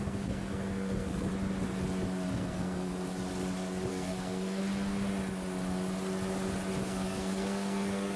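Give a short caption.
Small boat's outboard motor running steadily at one constant pitch, with water rushing and splashing past the hull.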